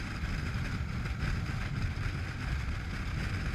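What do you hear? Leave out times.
Honda NC700X parallel-twin motorcycle riding along at road speed: a steady rush of wind over the camera with the engine running underneath.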